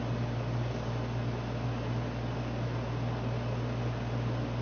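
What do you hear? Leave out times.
Steady machine hum from an electric motor or fan, running evenly without changing speed, with a few faint ticks.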